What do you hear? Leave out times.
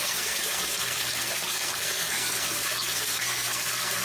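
Water running steadily from a PVC pipe and splashing into a filter bucket and the sump below, with a steady low hum underneath.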